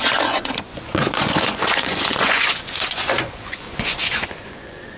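Paper butter wrapper crinkling and tearing as a stick of butter is unwrapped into a plastic container, a rustling run of many short scratchy noises, with one sharp tap about four seconds in.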